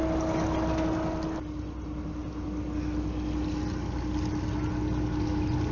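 The small car ferry MV Glenachulish's engine running with a steady hum and rumble. About one and a half seconds in it turns quieter and more muffled, as heard from inside the vehicle cab.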